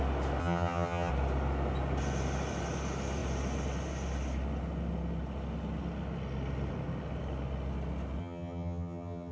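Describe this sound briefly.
Tamco Pro Z3000 combine harvester working through rice, with a steady low engine note from its Isuzu 6BG1 six-cylinder diesel under the churn of the header and threshing machinery.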